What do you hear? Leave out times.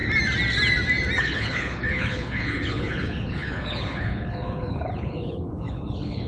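Several wild birds chirping and calling.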